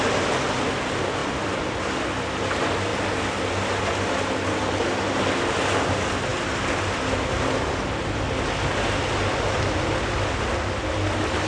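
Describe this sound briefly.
Waves breaking and washing over shore rocks, a steady rush of surf that swells and eases gently.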